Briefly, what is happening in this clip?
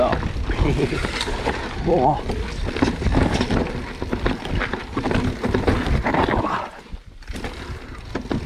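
Full-suspension enduro mountain bike (Santa Cruz Bronson) riding down a dry, rocky dirt trail: continuous tyre and frame noise over the ground with many small knocks and rattles, mixed with wind on the camera.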